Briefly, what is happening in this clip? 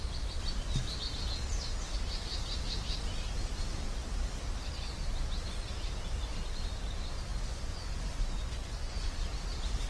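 Woodland ambience: small birds chirping in quick trills over a steady background hiss and deep rumble.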